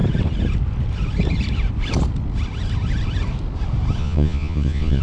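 Wind rumbling on the microphone, with scattered short rasping and crackling sounds, the strongest about two seconds in.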